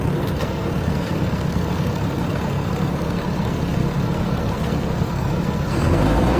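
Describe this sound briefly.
JCB 3DX backhoe loader's diesel engine running steadily under working load.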